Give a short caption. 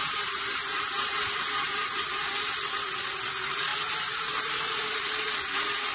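A few faint handling clicks.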